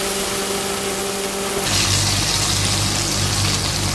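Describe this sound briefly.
Battered chicken strips deep-frying in hot oil, a steady sizzle, on a raised flame for the final golden browning. The sizzle jumps abruptly in level a few times.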